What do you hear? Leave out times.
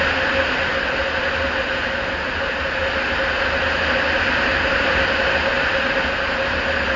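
Honda CRF250L's single-cylinder four-stroke engine running at a steady pace on the move, under a constant rushing noise of wind and travel.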